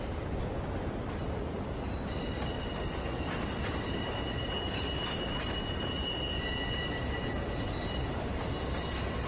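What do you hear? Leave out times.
Freight train of autorack cars rolling past with a steady rumble of wheels on rail.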